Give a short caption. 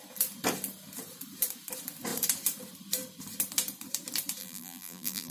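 Mustard seeds and curry leaves crackling and popping in a little hot oil in a nonstick pan as they fry crisp, with irregular sharp pops while a silicone spatula stirs them. A faint steady hum runs underneath.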